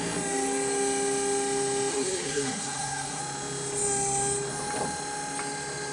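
Everun ERE12E electric mini-excavator's electric motor and hydraulic pump whining steadily while working the boom and bucket, the pitch dipping and shifting briefly a few times as the controls move. A short hiss comes near the middle and a click just before the end.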